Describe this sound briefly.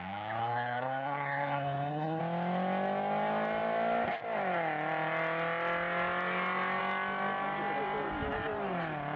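Rally car engines revving hard past the spectators, the engine note climbing through the gears and dropping on each shift and under braking, with some tyre squeal on the tarmac.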